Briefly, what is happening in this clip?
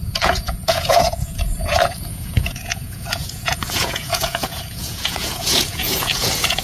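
Hands and a small digging tool scraping and crumbling through damp soil.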